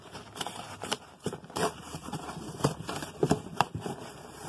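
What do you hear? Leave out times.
A cardboard shipping box being torn open by hand: a run of short, sharp ripping and crinkling sounds as the lid and flaps are torn.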